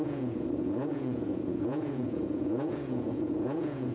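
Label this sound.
car engine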